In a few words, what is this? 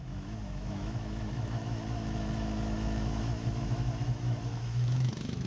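go-kart engine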